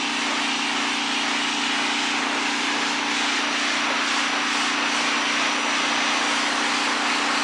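Briggs & Stratton S1800 electric pressure washer running steadily: the hum of its electric motor and pump under the loud hiss of the water jet spraying against a propane tank.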